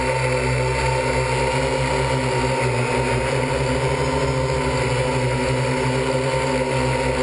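MikroKopter L4-ME quadcopter's electric motors and propellers running steadily in flight, heard close up from the onboard camera: an even whine of several tones over a low buzz, the pitch wavering slightly as the motors adjust.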